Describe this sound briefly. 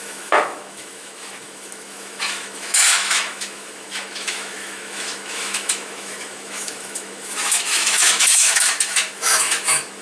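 Small decorative stones rattling and clattering inside a rusty metal scooter gas tank in irregular bursts as the tank tumbles, scouring rust from its inside walls; a steady low hum runs underneath.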